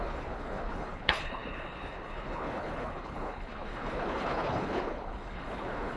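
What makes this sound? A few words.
ambient noise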